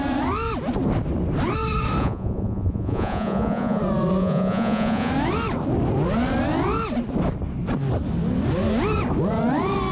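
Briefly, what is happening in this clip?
FPV racing quadcopter's brushless motors and propellers whining, the pitch swooping up and down as the throttle is worked.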